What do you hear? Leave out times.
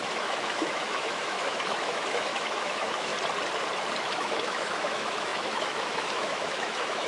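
A rocky stream flowing and splashing over stones in a steady wash of water.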